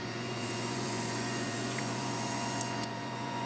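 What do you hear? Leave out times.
Hydraulic pump unit of a Chevalier CGP-816 CNC cylindrical grinder running.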